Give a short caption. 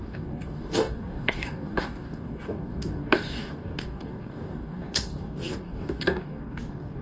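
Close-miked eating of pork hock in mung bean and coconut-milk soup.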